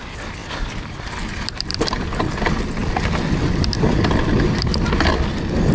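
Mountain bike riding along a trail: tyre and wind noise that builds from about two and a half seconds in, with a few sharp clicks and rattles from the bike.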